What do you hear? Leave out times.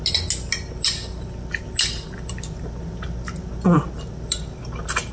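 Close-up mouth sounds of a person eating spicy instant noodles.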